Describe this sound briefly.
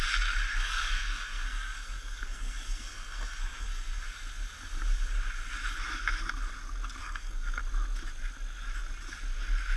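Skis sliding and scraping over packed snow, a steady swishing hiss that swells and fades, with wind rumbling on the microphone.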